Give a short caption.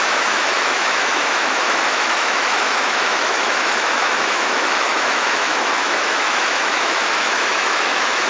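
Gas torch running with a steady, even hiss as its flame plays on a billiard ball.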